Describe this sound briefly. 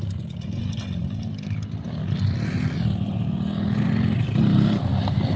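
Dirt-bike engine revving on a motocross track, its pitch rising and falling with the throttle.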